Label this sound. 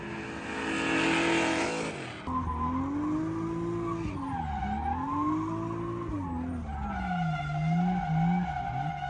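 drift car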